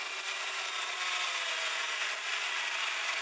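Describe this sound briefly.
Fiat 500's 650 cc two-cylinder engine heard from inside the cabin. For most of the time the audio is sped up by time-lapse, so the engine note is high and whiny, rising and falling with the revs.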